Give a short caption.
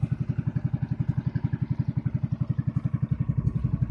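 Small engine of a motorized outrigger boat running at a steady speed, an even, rapid chugging with no change in pace.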